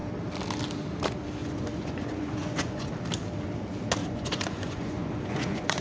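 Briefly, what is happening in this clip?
Indoor food-court ambience: a steady background hum with scattered sharp clicks and clatters, like plastic cups and utensils being handled.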